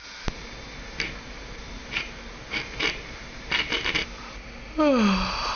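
A handful of short scratchy clicks and taps over a steady low hum. About five seconds in comes a brief pitched sound that falls in pitch.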